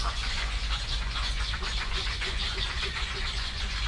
Awaji, Yasu-shi, Shiga-ken, Japan - Egret rookery
Great egrets, cattle egrets, and other birds in the woods beside Hyozu Shrine in Yasu City, Japan. Recorded with a Sony PCM-M10 recorder and FEL Communications Clippy Stereo EM172 Microphone tied to a tree.